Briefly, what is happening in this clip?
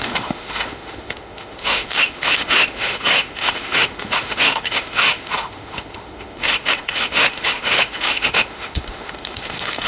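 Hand saw cutting through a thin standing tree trunk.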